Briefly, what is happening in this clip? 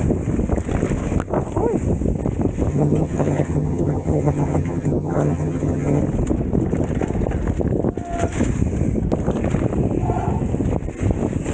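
Wind buffeting the microphone of a bike-mounted camera on a fast mountain-bike ride along a dirt forest trail, with tyres rolling over dirt and frequent knocks and rattles as the bike hits bumps.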